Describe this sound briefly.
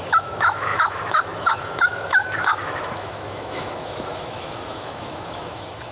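Wild turkey yelping.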